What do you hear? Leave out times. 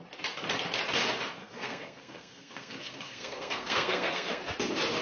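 Paper shopping bag rustling and crinkling as a cat walks around inside it, with the bag scraping on the floor.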